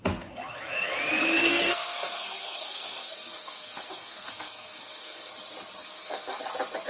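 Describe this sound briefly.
An electric hand mixer is switched on with a click and its motor whine rises to speed.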